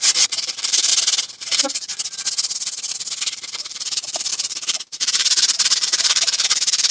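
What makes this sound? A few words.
sandpaper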